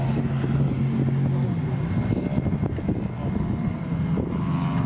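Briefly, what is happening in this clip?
Radio-controlled aerobatic model airplane's engine and propeller running in flight.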